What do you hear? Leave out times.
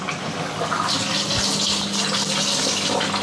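Bosch Serie 2 SilencePlus dishwasher starting a cycle and filling with water.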